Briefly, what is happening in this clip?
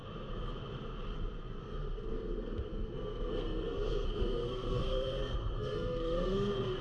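Yamaha YZ250 two-stroke motocross bike's engine revving hard through the gears, heard onboard, its pitch climbing again and again as the throttle opens.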